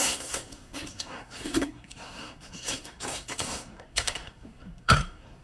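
Close-up eating sounds: seafood slurped off a bamboo skewer, then wet chewing in repeated short bursts, with a sharp knock about five seconds in.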